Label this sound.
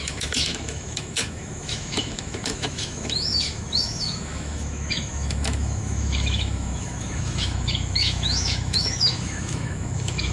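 handlebar clamp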